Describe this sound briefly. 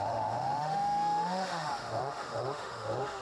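Ryobi 38cc two-stroke gas chainsaw running at full throttle while cutting through a fallen tree branch. Its pitch dips as the chain bites into the wood and swings up and down as it is revved between cuts.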